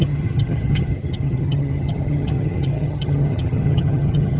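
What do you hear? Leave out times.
Car cabin noise as the car pulls away from a stop.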